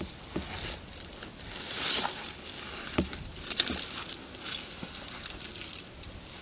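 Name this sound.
climbing gear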